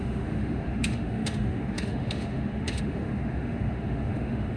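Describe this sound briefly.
About eight separate computer keyboard keystrokes, spaced irregularly, as a Windows login password is typed in. Under them runs a steady low hum.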